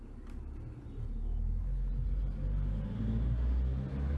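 Loud low rumble, building about a second in and then holding.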